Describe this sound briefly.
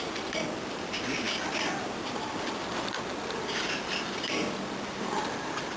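Folded tortillas being handled on a charcoal grill's wire grate.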